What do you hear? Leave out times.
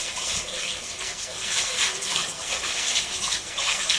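Water splashing irregularly in a small tiled bathroom as someone washes by hand at floor level.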